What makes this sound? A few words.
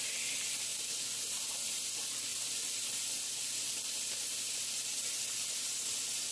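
frying pan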